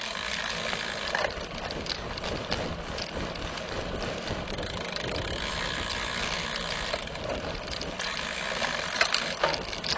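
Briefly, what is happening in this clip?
Mountain bike rolling over a rocky dirt trail: a steady rattle of the bike and its tyres on gravel, with the freewheel hub ratcheting as it coasts and now and then a sharp knock from a bump.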